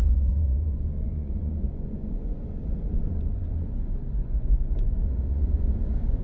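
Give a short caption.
Car driving on a paved road, heard from inside the cabin: a steady low rumble of engine and tyres.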